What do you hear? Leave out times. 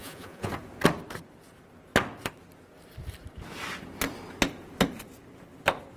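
Plastic push-pin fasteners being pressed into a plastic radiator-support cover by hand: a string of about nine sharp clicks at uneven intervals as each pin snaps home.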